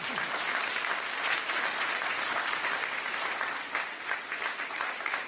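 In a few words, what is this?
applause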